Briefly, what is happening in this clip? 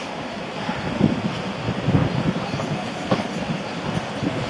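City street noise heard from a moving bicycle: a steady traffic rumble.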